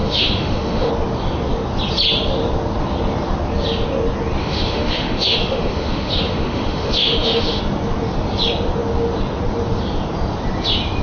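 Birds chirping in short, high calls at irregular intervals, over a faint, steady background with an even pulse about three times a second underneath.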